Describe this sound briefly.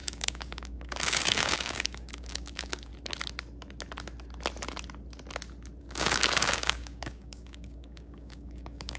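Clear plastic bag of diamond-painting drills crinkling as it is handled and turned in the hands, with small crackles throughout and three louder spells of crinkling.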